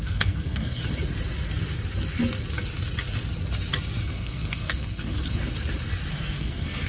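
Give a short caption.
Meat burger patties sizzling on a flat steel griddle, with a metal spatula clicking and scraping against the plate many times.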